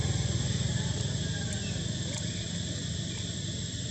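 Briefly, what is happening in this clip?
A motor vehicle's engine passing by.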